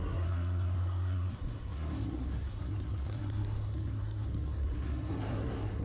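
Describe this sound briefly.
Motorbike engine running steadily under way, heard from on the bike with road and wind noise.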